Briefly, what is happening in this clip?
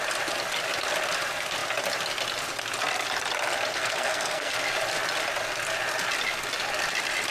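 Lego Great Ball Contraption modules running: small plastic balls clattering and rolling through the lifts, ramps and funnel bowl, a dense continuous rattle of clicks over the hum of Lego motors and gears.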